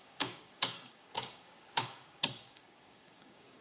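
Panel toggle switches flipped by hand: six sharp clicks about half a second apart, stopping about two and a half seconds in.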